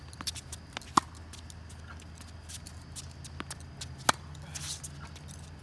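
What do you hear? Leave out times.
Tennis ball struck with a racket on backhand strokes.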